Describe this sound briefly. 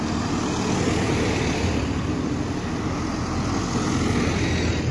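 Two cars drive past close by, one after the other.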